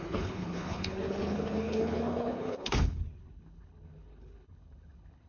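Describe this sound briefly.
Knocks and rustling as someone climbs out of a Chevy Astro van.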